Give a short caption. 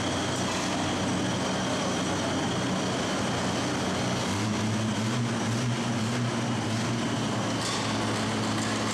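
Antique tractor engines running at a tractor pull, among them a John Deere Model D's two-cylinder engine.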